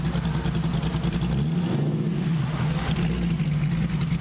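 A car engine running loud and steady, with a brief change in pitch about two seconds in.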